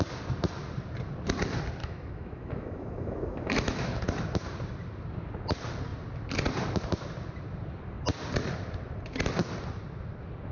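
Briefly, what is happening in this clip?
Fireworks show.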